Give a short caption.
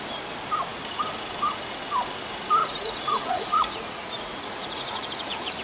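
Hare-hunting hounds giving tongue in short, spaced yelps in bursts, as they work the scent trail a hare has left. A bird trills briefly in a pause between bursts.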